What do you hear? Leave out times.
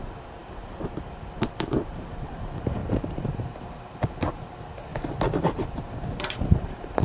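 Plastic overwrap being worked off a cardboard product box by hand: irregular crinkling and scraping with scattered sharp clicks.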